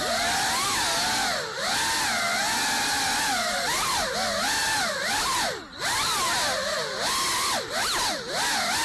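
Brushless motors and ducted propellers of a GEPRC Cinelog 35 cinewhoop FPV drone whining, the pitch rising and falling constantly as the throttle is worked, with brief dips in level, heard from the drone's onboard camera.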